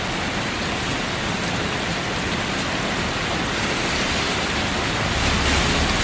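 Steady rain falling on a wet concrete yard, an even hiss that grows louder near the end.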